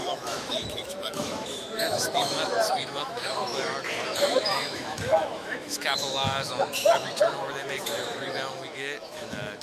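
Basketballs bouncing on a gym floor, many irregular sharp knocks with the loudest about five and a half seconds in, over the echo of indistinct chatter in a large gym.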